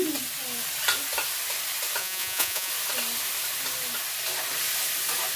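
Ground pork being sautéed in hot oil in a wok, sizzling steadily, with a few sharp clicks.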